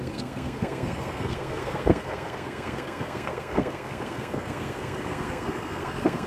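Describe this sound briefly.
Steady road and engine noise of a moving car heard from inside the cabin, with a few brief knocks.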